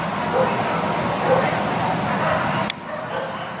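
Dog barking over steady background voices and noise, echoing in a large indoor hall. The overall noise drops away about three seconds in.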